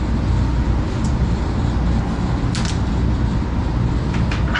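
Steady low machine hum, like a running ventilation fan, with a few light clicks about halfway through and near the end.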